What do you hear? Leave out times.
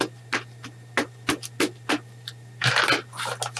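A rubber stamp dabbed again and again onto an ink pad to load it with ink.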